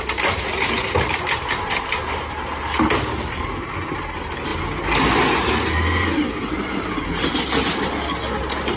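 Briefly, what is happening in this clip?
Natural-gas automated side-loader garbage truck running steadily while its hydraulic arm grabs, lifts and dumps carts.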